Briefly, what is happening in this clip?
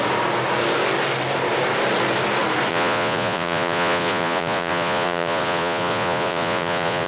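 A pack of dirt late model race cars with GM crate V8 engines running hard around the track, a steady, loud engine drone that holds throughout.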